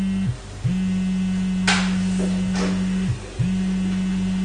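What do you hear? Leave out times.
Mobile phone vibrating with an incoming call.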